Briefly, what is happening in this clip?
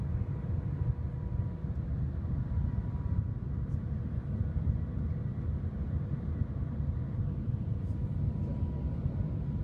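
Cabin noise of the Shanghai Transrapid maglev train cruising at about 300 km/h: a steady low rumble and rush of air with a faint steady whine above it.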